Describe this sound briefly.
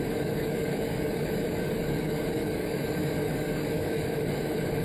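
Indoor vertical wind tunnel running: a steady rush of fan-driven air up through the flight chamber, with a steady hum underneath.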